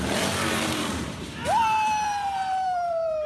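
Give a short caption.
Harley-Davidson motorcycle doing a burnout, the engine held at high revs and the rear tire spinning on the pavement.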